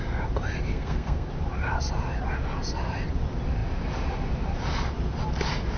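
A man whispering close to the microphone, with two breathy hisses near the end, over a steady low rumble.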